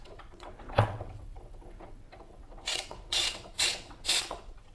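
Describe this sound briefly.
Socket ratchet clicking while backing out the spark plug of a Stihl BG 86 leaf blower.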